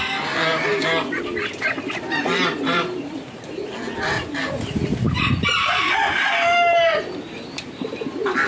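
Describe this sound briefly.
Farmyard poultry calling on and off, with many short, overlapping calls. The pen holds domestic geese and Muscovy ducks, and there are clucking and crowing-like calls among them.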